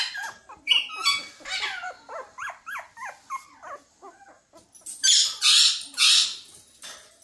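Puppy whimpering in a rapid string of short, high cries that fall in pitch, followed by three short breathy bursts and then quiet near the end.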